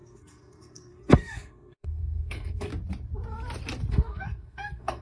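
A sharp thump about a second in. Then a domestic cat meowing several short meows, shaped like the words "thank you", over a steady low hum.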